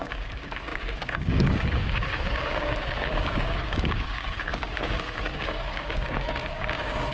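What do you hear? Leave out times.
Wind rushing over the microphone and tyre noise while riding an e-bike, with a faint steady whine from the motor.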